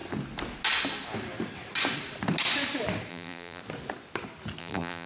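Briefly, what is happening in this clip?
Steel training longswords clashing.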